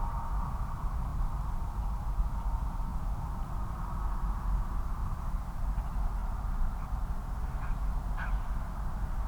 Moorlinse, Berlin Buch - near the pond, ambience
02:19 Moorlinse, Berlin Buch
23 December, ~02:00